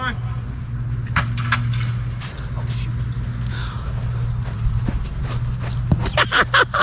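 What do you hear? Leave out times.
Steady low hum of a JUGS football-throwing machine's spinning wheels.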